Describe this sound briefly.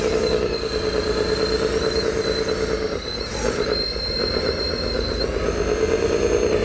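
Radio-controlled wheel loader's electric motors whining as the loader is worked, the pitch rising and falling over and over as the bucket and arm are moved. A few low thuds come in the later part.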